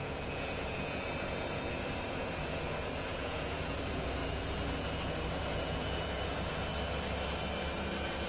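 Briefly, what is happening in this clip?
Candy Grand'O GO145 front-loading washing machine in its spin cycle: a steady motor and drum noise with a whine that rises slowly as the drum speeds up.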